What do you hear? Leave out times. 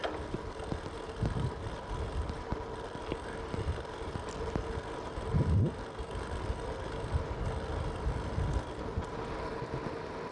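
Road bike rolling along a cracked asphalt street: low rumble of tyres and wind on the microphone.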